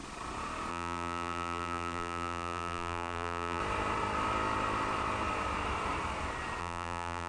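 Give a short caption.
A 125 cc scooter's single-cylinder engine pulling away and revving up.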